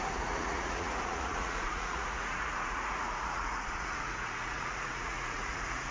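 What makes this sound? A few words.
jet airliner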